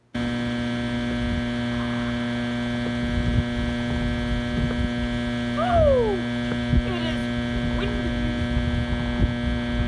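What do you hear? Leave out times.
Steady droning hum of a generator, several pitches sounding together and holding level, which the uploader blames for the spoiled audio.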